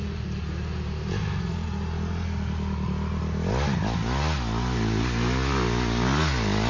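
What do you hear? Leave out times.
Small dirt bike engines revving, the pitch rising and falling with the throttle, with a steadier lower engine note in between.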